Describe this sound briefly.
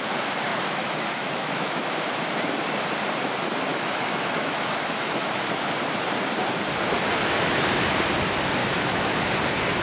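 Ocean surf breaking on the beach, a steady wash of noise, mixed with wind.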